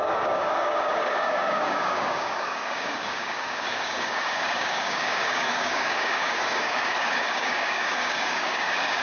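Passenger train passing at speed. A steady multi-pitched tone sounds for about the first two seconds, then gives way to the loud, even rush of the coaches' wheels on the rails going by.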